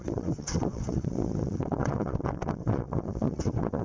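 Wind buffeting the microphone in a heavy, gusting low rumble on the open deck of a sailing ship, with a few short sharp knocks or rustles in the second half.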